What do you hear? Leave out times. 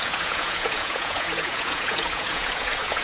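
Steady rain sound: an even hiss of falling water sprinkled with many tiny ticks, the ambient track of a subliminal recording.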